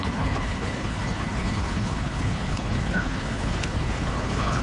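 Steady low rumble of street-market background noise, with a few faint clinks of metal utensils and snatches of distant voices.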